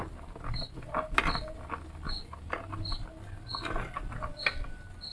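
A utensil scraping and tapping in a clay pot of simmering dried-pea broth as the loose husks are skimmed off, in irregular clicks and scrapes. A faint high chirp repeats about every three-quarters of a second.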